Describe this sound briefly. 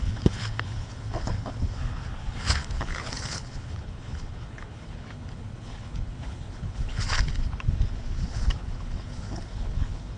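Wind buffeting the microphone: a steady low rumble, with scattered short knocks and rustles.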